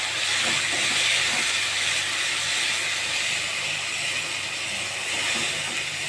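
Sliced onions and freshly added tomato pieces sizzling steadily in hot oil in a kadai while a spatula stirs them.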